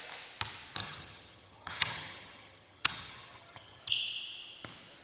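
A basketball bouncing on a hardwood gym floor: about six sharp bounces, each with a long echo. A short, high sneaker squeak on the court comes about four seconds in.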